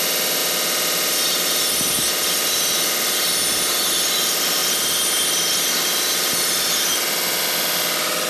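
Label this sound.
power tool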